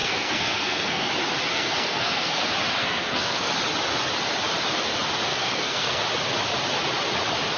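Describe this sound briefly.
Waterfall cascading down a steep rock face, heard up close: a loud, steady rush of falling water.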